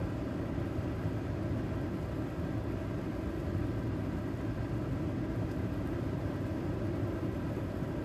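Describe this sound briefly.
Steady rushing noise of a gas stove burner heating a wok of beef in broth.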